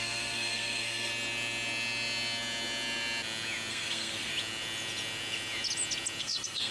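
Small DC motor of a homemade laser line marker spinning its lens, running with a steady electric hum and whine. From about two-thirds of the way in, a rapid series of short high chirps rides over it.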